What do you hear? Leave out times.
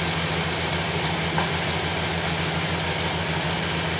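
Sawmill machinery running steadily with a low hum.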